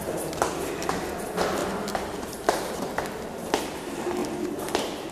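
Footsteps climbing a stone staircase, hard steps about two a second, over a low murmur of voices. The sound drops quieter near the end.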